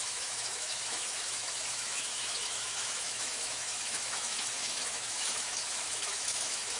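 Steady rush of splashing water with a low steady hum underneath, with a few faint clicks over it.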